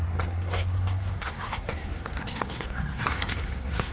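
Footsteps and scuffs on rough, debris-strewn ground, with scattered sharp clicks, over a low rumble that fades after the first second and a half.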